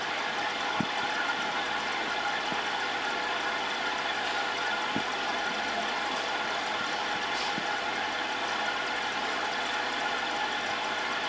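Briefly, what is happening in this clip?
Aquarium pump running steadily, a constant mechanical hum and hiss, with a few faint clicks.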